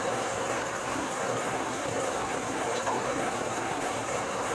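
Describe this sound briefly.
Metal lathe running with a large cylindrical workpiece spinning in its chuck: a steady mechanical hum with a few held tones.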